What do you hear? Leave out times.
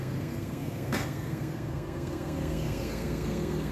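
Steady street traffic noise.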